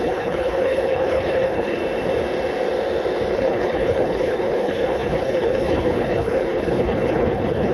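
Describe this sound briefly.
Boosted Mini X electric skateboard riding at speed.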